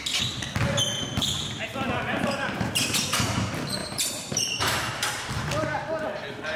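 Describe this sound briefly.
Basketball being dribbled on a hardwood gym floor, a run of irregular bounces, with people talking over it.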